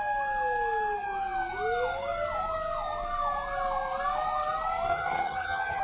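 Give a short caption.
Fire truck sirens heard from inside the cab.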